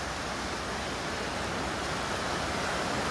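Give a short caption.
River rapids rushing steadily as whitewater.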